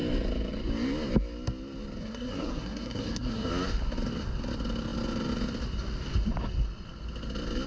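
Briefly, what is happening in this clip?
Enduro motorcycle engine running on a trail ride, revving up and falling back again and again as the throttle opens and closes, with a few sharp knocks along the way.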